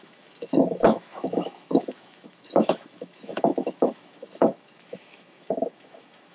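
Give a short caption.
Bare hands rubbing butter into a crumbly brown-sugar and flour mixture in a ceramic mixing bowl: irregular squishing and rustling.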